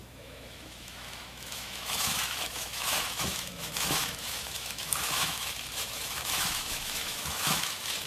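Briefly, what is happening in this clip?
Thin disposable plastic gloves crinkling and rustling as hands toss and squeeze seasoned spinach in a glass mixing bowl, a busy, irregular crackle that keeps going.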